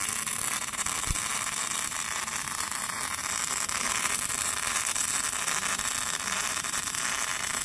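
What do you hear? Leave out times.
Wire-feed welding arc on a steel pipe joint on an automatic pipe welding machine: a steady hiss.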